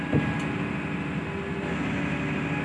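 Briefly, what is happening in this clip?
Ship's deck crane machinery running with a steady hum while its control levers are worked. The tones step up and down as the crane is moved, with a few short knocks.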